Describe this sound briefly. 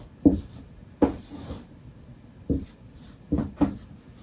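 Handwriting on a surface in a small room.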